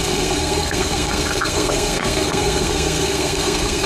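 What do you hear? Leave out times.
Steady motor hum with a faint high whine, from a small cue lathe.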